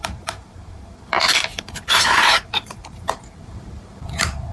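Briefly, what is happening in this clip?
Skincare packaging being handled: scattered sharp clicks and taps on a cardboard box and bottles.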